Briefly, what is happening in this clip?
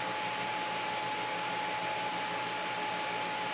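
Stainless steel TIG welding arc running steadily at a set current without pulsing: an even hiss with one constant high-pitched tone through it.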